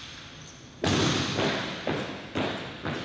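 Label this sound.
footsteps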